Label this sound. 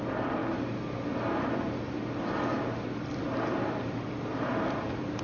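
engine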